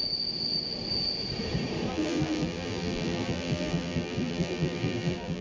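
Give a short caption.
A moving train running steadily, its wheels rumbling on the rails.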